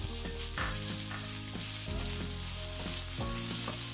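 Chopped red onions sizzling in hot oil in a non-stick frying pan, stirred with a wooden spatula.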